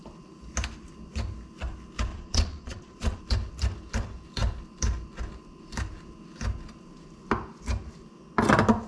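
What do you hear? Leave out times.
Chef's knife chopping green olives on a wooden cutting board.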